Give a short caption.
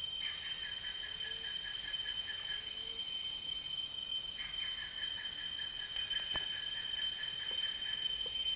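Rainforest insect chorus after rain: several insects keep up a steady high buzzing.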